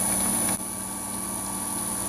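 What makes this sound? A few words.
lathe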